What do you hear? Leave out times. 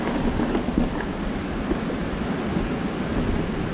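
Mountain bike rolling fast over rock and gravel: a steady rush of tyre noise and wind buffeting the camera's microphone, with a few sharp knocks and clicks as the bike hits the rock.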